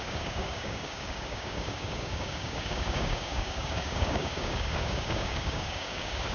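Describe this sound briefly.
Storm waves breaking and foaming water surging over rocks, with a steady low rumble of wind buffeting the microphone.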